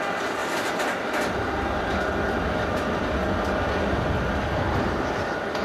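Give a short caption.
Container freight train hauled by two Crossrail electric locomotives rolling past, its wheels squealing in several steady high tones over the clatter of the wagons.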